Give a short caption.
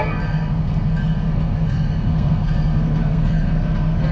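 Diesel switcher locomotive's engine running steadily at low speed.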